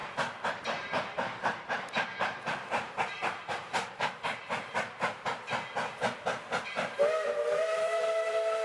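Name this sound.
steam locomotive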